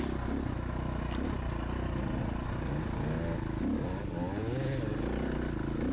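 Dirt bike engine running under varying throttle, its revs rising and falling again and again, with a few louder bursts of throttle.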